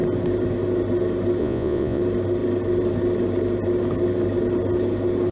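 Bread machine's kneading motor running as it mixes a cake batter in its pan: a steady, even hum with one constant pitch.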